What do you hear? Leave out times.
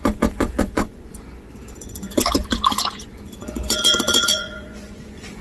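A brush swished quickly in a stainless steel cup of water.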